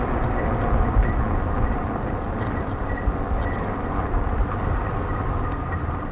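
Steady wind rumble on the microphone and tyre noise from an electric fatbike rolling over paving blocks while riding.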